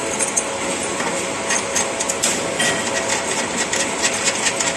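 Scattered small clicks and taps of cables and round metal multi-pin connectors being handled and plugged into the rear panel of a fiber laser marking machine's control cabinet; the loudest click comes about halfway through.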